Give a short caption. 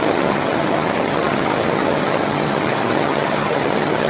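Fast stream rushing and splashing over boulders in white-water rapids: a steady, even rush of water.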